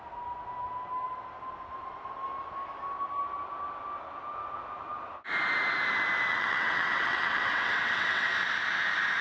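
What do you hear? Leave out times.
De Havilland Venom's Ghost turbojet whining.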